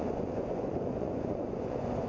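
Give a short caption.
Sound from the camera on board a Twinstar 2, a twin-motor electric RC plane, in flight.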